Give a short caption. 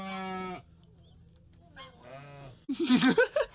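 Farm animals bleating.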